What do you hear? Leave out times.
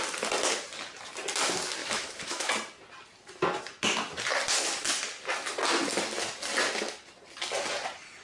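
Packaging being torn and peeled open by hand.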